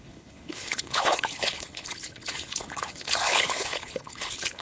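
Hands digging and scooping through wet mud and water under a clump of reeds, with squelching, sloshing and dripping that start about a second in.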